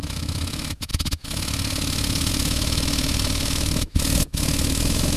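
Sanding sponge rubbed hard back and forth over hardened polymer repair compound filling the edge of a climate-control bezel: a steady scratchy rasp with a few short pauses between strokes. The filler is being sanded down nearly flush with the bezel.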